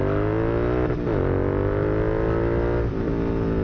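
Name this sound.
motorcycle engine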